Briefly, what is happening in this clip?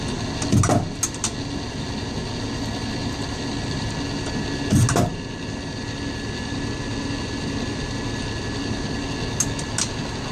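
Small precision lathe in a machine shop.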